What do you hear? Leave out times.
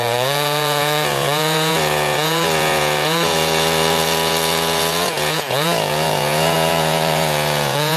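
Two-stroke chainsaw revving up and held at full throttle while cutting through a log, its pitch dipping several times under load.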